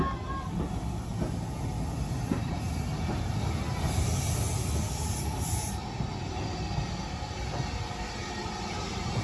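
Southern Railway U class 2-6-0 steam locomotive 31806 rolling slowly past tender-first, a steady low rumble of wheels on rail with a few clanks in the first seconds. A hiss of steam rises about four seconds in and lasts some two seconds.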